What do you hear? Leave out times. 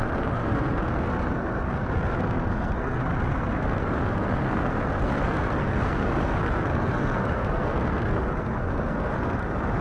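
Loud, steady rush of wind and motor noise picked up by the onboard camera of an FPV model aircraft in flight.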